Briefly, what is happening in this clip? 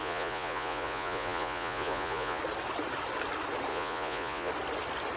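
Rainwater flooding a street, rushing and churning steadily over the pavement and a step after heavy rain.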